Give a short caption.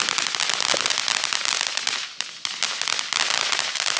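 Ground fountain fireworks spraying sparks with a dense, continuous crackling.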